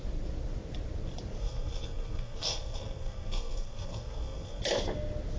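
Small clicks and taps of craft materials being handled on a table, with two sharper clicks about two seconds apart, over a steady low hum.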